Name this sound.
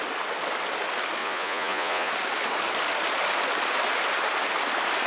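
creek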